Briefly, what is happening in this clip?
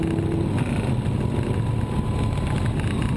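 Motorcycle engine running steadily at low road speed, with the rumble of other motorcycles riding close ahead.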